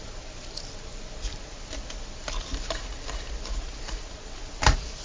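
Football trading cards handled and flipped through by hand: soft, scattered clicks and taps as the cards slide and knock against each other, with one sharper tap about four and a half seconds in.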